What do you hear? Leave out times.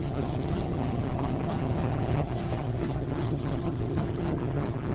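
Small aluminium fishing boat's outboard motor running steadily under way, with water rushing past the hull and wind buffeting the microphone.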